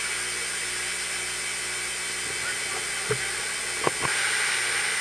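Steady hiss of hurricane wind and rain. A few short knocks come a little past the middle.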